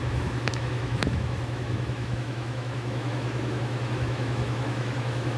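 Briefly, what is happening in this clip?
A steady low hum.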